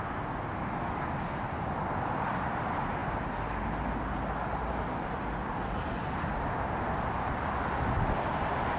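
Steady road traffic noise, a constant wash of tyre and engine sound that grows slightly louder near the end.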